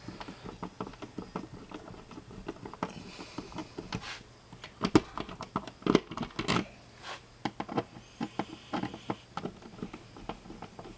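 Hand screwdriver driving the mounting screws of a wall outlet into a plastic electrical box: irregular small clicks and scrapes, with a few louder knocks in the middle.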